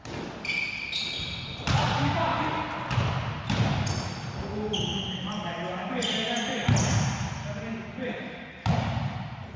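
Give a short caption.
A basketball being dribbled on a gym floor, each bounce a sharp thud echoing in the hall, at an uneven pace, with short high sneaker squeaks from players moving on the court.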